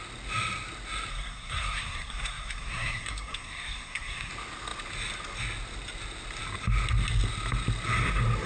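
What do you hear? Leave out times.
Dirt bike engines idling low, with a steady low rumble on a helmet-mounted camera.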